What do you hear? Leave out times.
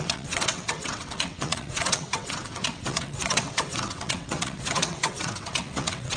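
Automatic cutting and stripping machine for three-core power cable running.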